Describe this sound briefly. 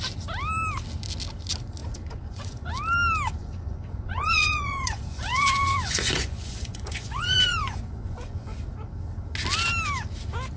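Young kitten mewing repeatedly, about six thin, high mews, each rising and falling, while it is held down for claw clipping. A few sharp clicks fall between the calls.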